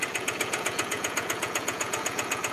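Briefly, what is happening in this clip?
Mitsubishi 11 horizontal single-cylinder diesel engine running steadily with an even chug of firing strokes.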